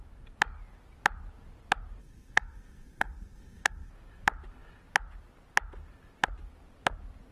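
A hand-held stone hammering the top of a wooden stake, driving it into wet sand: a steady run of about a dozen sharp knocks, roughly one and a half a second.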